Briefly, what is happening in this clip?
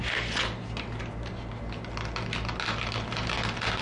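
Small clear plastic case of glitter vials being handled.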